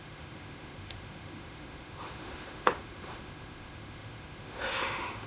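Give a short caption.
Pages of a photobook being turned by hand.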